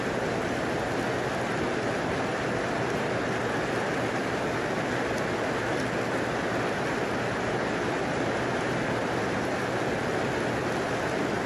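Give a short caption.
Heavy rain pouring down on garden plants and ground, a dense, even hiss that holds steady throughout.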